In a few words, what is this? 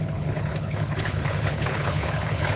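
engine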